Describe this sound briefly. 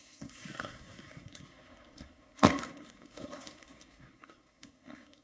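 Scattered light knocks and taps.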